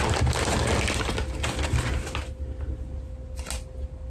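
Rustling and crinkling as a cross-stitch fabric piece with skeins of floss attached is handled and held up. It dies away after about two and a half seconds, leaving a single light click.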